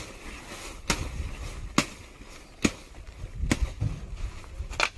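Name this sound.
knocking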